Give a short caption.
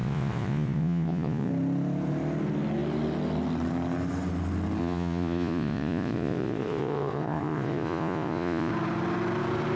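Modified cars accelerating hard as they leave, engines revving up in several rising pulls, each broken off by a drop in pitch at a gear change.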